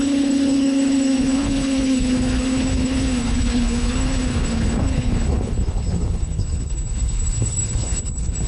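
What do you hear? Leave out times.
TBS quadcopter's electric motors and propellers humming, heard from the GoPro on the airframe.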